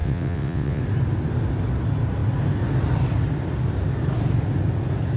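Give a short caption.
Dense street traffic, mostly motorbikes and scooters with some cars, as a steady engine rumble with individual engines passing close by.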